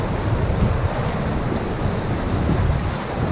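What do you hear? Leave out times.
River whitewater rapids rushing and churning around an inflatable standup paddleboard running downstream, a loud, steady wash of water noise. Wind buffets the microphone in an uneven low rumble.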